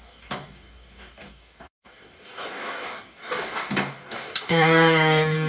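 Light clicks and rubbing as a rubber stamp and ink pad are handled, then a woman hums one held note for about a second near the end.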